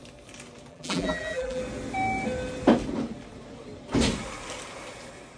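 Passenger doors of a JR West 225-series train closing at a station stop: a few short tones at different pitches, then two thumps as the doors shut, the sharper and louder one about two and a half seconds in and a second about a second later.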